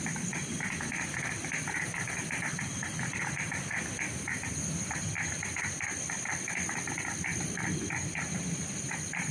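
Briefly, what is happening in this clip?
Outdoor morning ambience.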